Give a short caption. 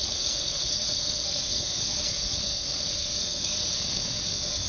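Steady outdoor background noise: a low, fluttering rumble like wind on the microphone under a continuous high-pitched drone, unchanging throughout.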